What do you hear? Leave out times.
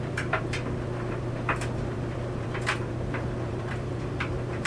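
Clothes dryer running with a steady hum while laundry tumbles in the drum, giving irregular knocks and clicks, a few of them louder.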